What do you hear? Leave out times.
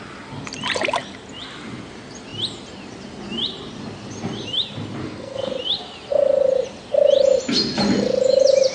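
Several wild birds chirping and calling, with many short, high chirps and trills.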